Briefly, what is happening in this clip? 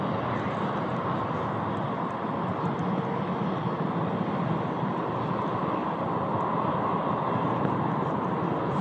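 A Boeing 777-200's twin jet engines running at low taxi power, a steady rumble and hiss with faint steady tones in it.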